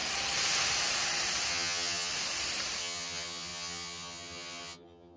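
Loud sizzling hiss from a plov cauldron, slowly dying down, then cut off abruptly about four and a half seconds in.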